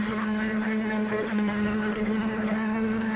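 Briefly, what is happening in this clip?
Quadcopter's electric motors and propellers running loudly close to the microphone, a steady buzzing whine whose pitch wavers slightly as the throttle changes.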